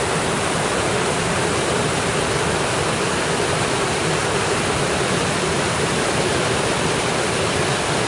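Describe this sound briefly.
Waterfall and stream water rushing over rocks: a steady, unbroken wash of falling and tumbling white water.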